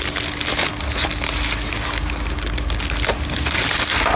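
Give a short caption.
Thin clear plastic bag crinkling and rustling as hands work it open and pull out a clear plastic part, with irregular sharp crackles.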